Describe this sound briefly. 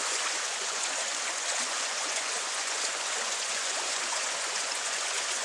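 River water rushing steadily over a shallow cobble riffle.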